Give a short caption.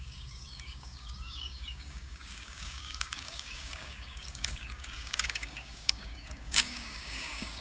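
Outdoor ambience of small birds chirping here and there over a steady low rumble. A few sharp clicks or snaps stand out.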